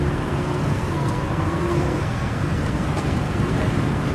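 Street ambience: a steady low rumble of passing traffic on a town road.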